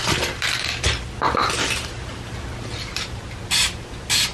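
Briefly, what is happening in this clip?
Aerosol can of black spray paint spraying a wheel rim in a dozen or so short hissing bursts, with a few sharp metallic clinks between them.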